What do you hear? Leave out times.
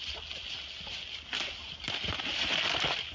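Footsteps crunching through dry leaf litter and twigs.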